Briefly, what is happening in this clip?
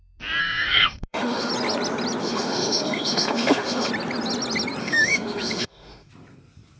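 A string of animal calls.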